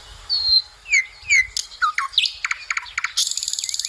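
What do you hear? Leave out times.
Birds calling and chirping. A few loud, pitched call phrases come first.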